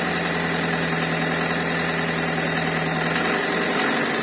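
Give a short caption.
Car engine idling.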